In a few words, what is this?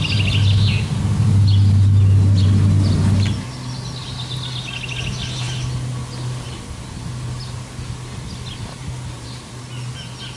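bird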